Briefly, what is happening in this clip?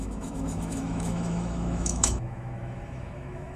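Pencil scratching across the ridged surface of a mountain goat horn as it is marked for cutting, with light handling noise.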